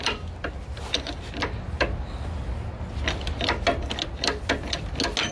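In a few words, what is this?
hydraulic press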